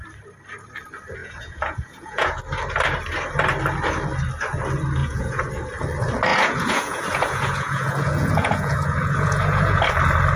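An engine running steadily and slowly growing louder, with scattered knocks and scraping in the first few seconds and a sharp knock about midway.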